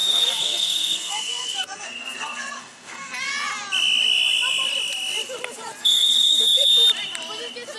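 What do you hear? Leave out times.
A shrill whistle blown in three long, steady blasts.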